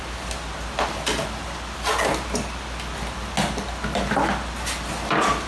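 A cardboard flat-pack box being opened by hand: a string of separate knocks, scrapes and rustles from the flaps and tape, the loudest near the end.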